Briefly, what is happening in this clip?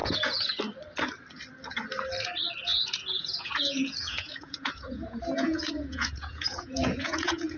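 Calf suckling at a cow's teats: irregular wet smacking clicks and sucks.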